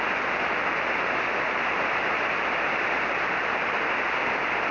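Steady hiss of band noise from a ham radio receiver on 40-metre single sideband, heard while neither station is talking. The sound stops sharply above about 3 kHz at the edge of the receiver's passband.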